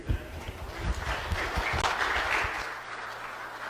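Brief scattered applause from a congregation after a choir anthem, swelling about a second in and dying away a couple of seconds later, with a few low bumps early on.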